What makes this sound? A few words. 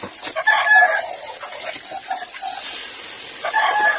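rooster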